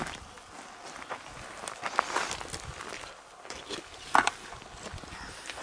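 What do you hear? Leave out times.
Footsteps on gravelly desert ground: irregular steps with a few sharper knocks.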